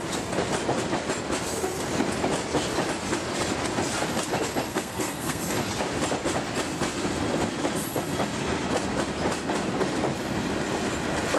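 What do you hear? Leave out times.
Freight train of covered hoppers and tank cars rolling steadily past.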